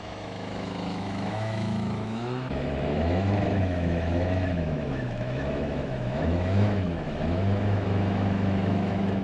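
Engine and propeller of a large radio-controlled tow plane, a model Piper Pawnee tug, running on the ground and being throttled up and down several times, the engine note rising and falling.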